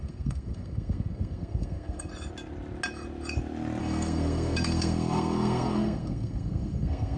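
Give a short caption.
Metal spoon and fork clinking against a bowl several times while food is scooped up, over a steady low rumble.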